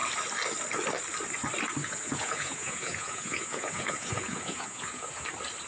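Water poured from a plastic bucket into a pig trough, splashing and gushing. A steady high-pitched hiss runs underneath.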